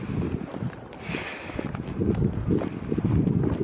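Wind buffeting the microphone of a handheld camera in uneven gusts.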